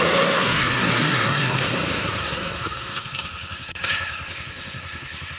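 The engine of the vehicle carrying the camera eases off: its pitch drops over a couple of seconds, and it settles into a quieter, even throb of about ten pulses a second.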